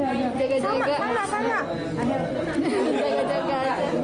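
Speech only: two young women chattering, their voices overlapping.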